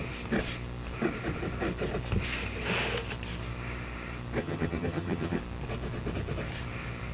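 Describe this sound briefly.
Fine steel nib of a fountain pen scratching lightly across paper as it writes letters and test strokes, over a steady low hum, with a few light clicks. The pen is writing with its blind cap shut, so the ink flow is running dry.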